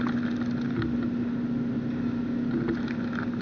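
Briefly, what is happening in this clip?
Shop room tone: a steady low electrical hum with faint scattered clicks and rustles as the camera wearer walks.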